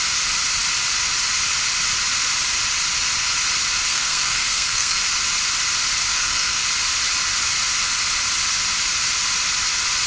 River Drava, Maribor, Slovenia - bridge fountain from underwater
hydrophone recording of underwater life in the river drava, accompanied by fountains that spray water into the river from the old bridge.
14 June 2012, 22:05